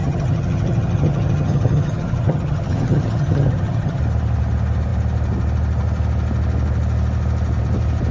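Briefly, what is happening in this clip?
Boat engine running at a steady pace, a low, even drone heard from on board a creek water taxi.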